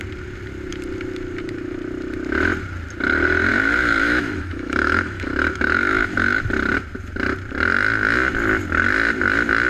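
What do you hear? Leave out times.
ATV engine running while riding a rough trail, its revs rising and falling, with a high steady whine that cuts out and comes back several times.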